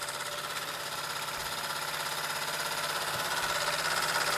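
Weeden 500 vertical model steam engine, its double-acting cylinder working single-acting, running steadily on steam with a fast, even beat over a steady hiss. It runs smooth as silk and gets gradually louder.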